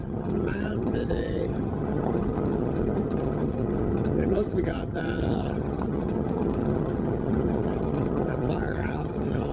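A vehicle driving a dirt road, heard from inside the cab: a steady engine and road drone. Brief bits of a man's voice come near the start, about halfway and near the end.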